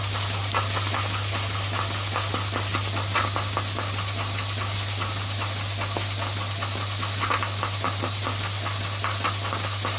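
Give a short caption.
Jensen 20G toy steam engine ticking over slowly: a steady steam hiss with a steady low hum under it and light, irregular clicks from the engine.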